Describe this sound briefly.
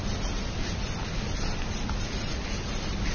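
Pen writing a word by hand on a workbook page: faint, uneven scratching strokes of the pen tip on paper.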